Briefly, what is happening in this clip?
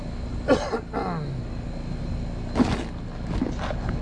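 Steady low hum of a running Trane heat pump outdoor unit, its compressor and condenser fan.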